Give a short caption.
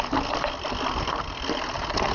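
Mountain bike riding down rocky singletrack: tyres crunching over dirt and stones and the bike rattling and clattering over bumps, with many sharp knocks.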